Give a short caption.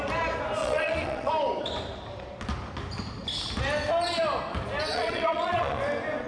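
A basketball game in a gymnasium: a ball bouncing on the hardwood court amid players' and spectators' shouting voices.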